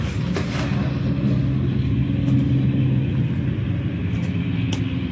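Steady low machine hum with a few faint clicks.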